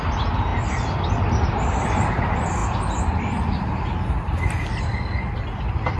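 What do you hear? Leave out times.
Small songbirds singing and chirping in quick series of repeated high notes, over a steady low rumble.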